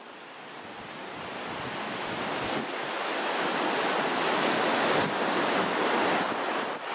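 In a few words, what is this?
ocean waves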